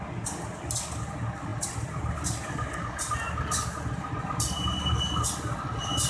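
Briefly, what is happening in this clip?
Diesel locomotive engine rumbling as the locomotive rolls slowly closer, growing louder, with a few brief high squeals of wheels or brakes and many short sharp ticks.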